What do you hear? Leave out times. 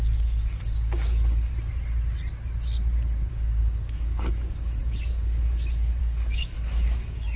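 Open-field ambience: a steady low wind rumble on the microphone with faint scattered bird chirps and a few light clicks.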